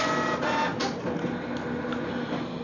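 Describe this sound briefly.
Canon MX490 inkjet printer running: a steady mechanical whir with a few sharp clicks.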